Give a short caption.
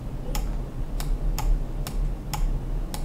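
Computer mouse clicking.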